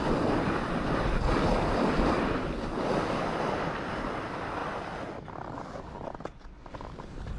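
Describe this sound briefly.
Skis carving turns down a firm, scraped piste, the edges scraping and hissing over the snow in swells with each turn, mixed with wind rushing on the microphone.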